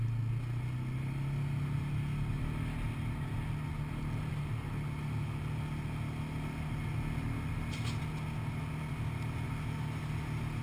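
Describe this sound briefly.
ATV (quad bike) engine running steadily while riding a dirt track, its pitch shifting with the throttle.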